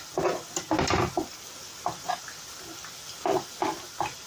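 Utensil clinking and knocking against a frying pan while meatballs are moved in it, in two bursts of short sharp knocks about two seconds apart.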